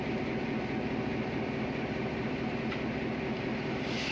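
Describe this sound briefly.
Diesel locomotive GA8 5557's engine running steadily close by, a constant hum with strong steady tones.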